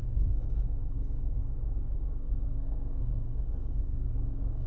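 Steady low rumble of a car running, heard from inside its cabin, with a faint steady hum. A few light clicks come near the end.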